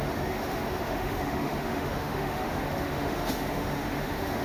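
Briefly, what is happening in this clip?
Bakery machinery running: a steady rumble with a low hum from the gas-fired flatbread oven and its rotating plate and tray, with a few faint clicks.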